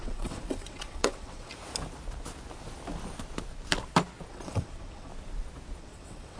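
Light rustling and scattered sharp clicks as a fabric snowmobile cover is pulled back off the sled, with a pair of stronger clicks a little past the middle.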